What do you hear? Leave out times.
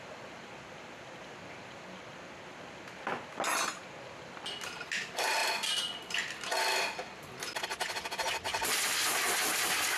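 Metal tools and parts clinking and knocking.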